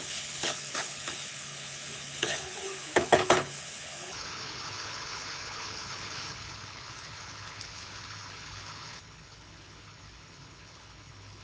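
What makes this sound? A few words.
frying pan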